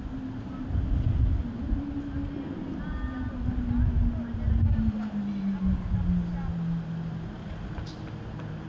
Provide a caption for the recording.
Soundscapes > Urban
Outside of Almazora Park
Cars passing by on the road next to the park of Almazora, Castellón.
ambience, traffic, field-recording